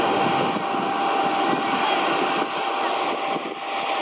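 Steady jet turbine noise: an even rush with a steady high whistling whine, dipping slightly a little after three seconds in.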